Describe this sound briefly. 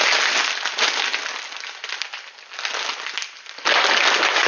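Plastic food packaging crinkling and rustling as it is handled, in irregular bursts with short pauses between them.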